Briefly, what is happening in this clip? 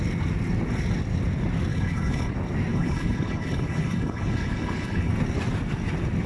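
GRU 20 (GE U20C) diesel-electric locomotive working hard under load, its engine running heavily over wheel and rail clatter, heard close from the leading coach.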